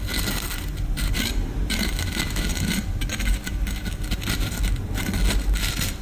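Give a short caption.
Fingertips and nails scratching and working the red plastic cap of a maple syrup bottle, making a run of short, scratchy strokes.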